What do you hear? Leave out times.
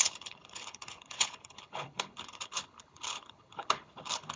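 Gigaminx twisty puzzle being turned by hand.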